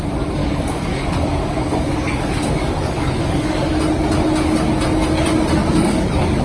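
London Underground 1972 Stock Bakerloo line train running, heard on board: a steady low rumble with a held hum that grows a little stronger in the middle.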